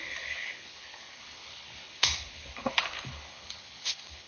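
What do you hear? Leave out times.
Irregular sharp clicks and cracks of a walnut shell being squeezed in a small bench vise used as a nutcracker, mixed with the crackle of broken shell being picked apart by hand.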